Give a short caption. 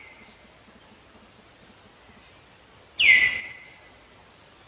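Short high calls, about seven, each sliding quickly down in pitch, over a steady outdoor background hiss.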